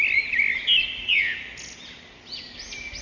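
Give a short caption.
Birds chirping and trilling in short clusters of quick high calls, with quieter chirping between them.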